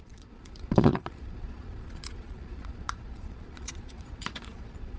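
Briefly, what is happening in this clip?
Pliers cracking apart the plastic housings of microwave parts such as a turntable motor, with small metal and plastic pieces dropping and clinking on a metal workbench. Irregular sharp clicks and clinks.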